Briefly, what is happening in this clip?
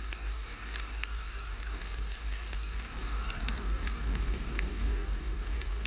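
Automatic car wash with rotating brushes scrubbing over the car's bodywork while water sprays on it.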